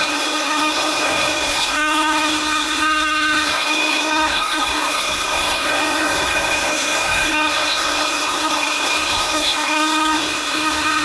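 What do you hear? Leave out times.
A trim router on a desktop CNC, spinning at high speed while cutting plywood. It makes a steady, high-pitched motor whine.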